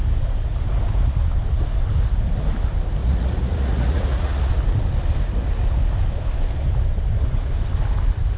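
Sea waves breaking and washing against the boulders of a rock breakwater, under a steady low rumble of wind buffeting the microphone.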